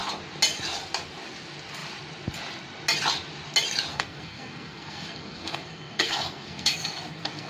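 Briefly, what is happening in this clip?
Metal spatula scraping and stirring a thick pumpkin and prawn curry in a steel kadai, in repeated irregular strokes, over a steady low frying sizzle.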